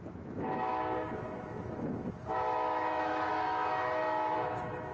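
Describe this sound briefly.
An approaching train sounds its horn, a chord of several steady notes.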